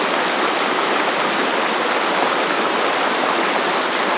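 Steady rush of water, shallow lake water lapping and washing over the rocky shore, an even hiss with no breaks.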